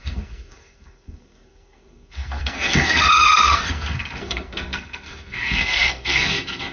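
A loud scraping rub with a short squeak about three seconds in, then a second, weaker rub around six seconds in, over soft footsteps.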